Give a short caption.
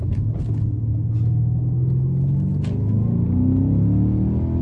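BMW M5 E39's 5-litre naturally aspirated V8, fitted with a Supersprint X-pipe exhaust, accelerating hard, heard from inside the cabin.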